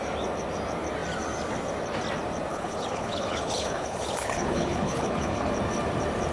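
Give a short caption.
Birds chirping over a steady outdoor background, with a high call repeating quickly throughout.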